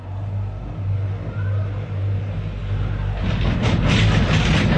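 Gondola cabin heard from inside as it runs into a station: a steady low hum from the line's machinery, then, about three and a half seconds in, a loud, fast rattling clatter as the cabin's grip runs over the station's rollers.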